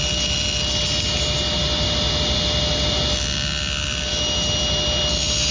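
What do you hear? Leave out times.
Table saw running with a steady whine while a half-inch wooden dowel is rolled slowly across the raised, spinning blade, which trims a shallow groove around the dowel's end to form a tenon.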